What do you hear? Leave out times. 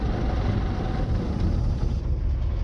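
1949 Plymouth Special Deluxe's flathead six running steadily at idle, quietly and without misfiring, on its first run after years parked.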